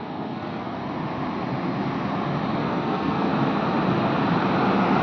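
Indian Railways WAG-9 electric locomotive, just powered up and running, giving a steady whirring noise that grows gradually louder.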